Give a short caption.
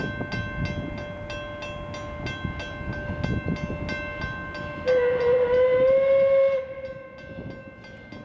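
Level crossing warning bells ringing in rapid, steady strikes.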